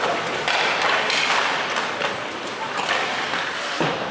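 Ice hockey play: skates scraping the ice and knocks of sticks, puck and bodies against the boards, with a sharper thud near the end, over spectators' voices.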